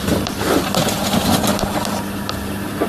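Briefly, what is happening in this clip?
Scattered light knocks and clicks, about a dozen at uneven intervals, with quieter shuffling between them: a person moving about a small room and handling things.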